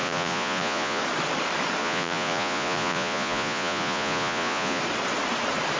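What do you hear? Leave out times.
Steady rush of running water from a woodland stream.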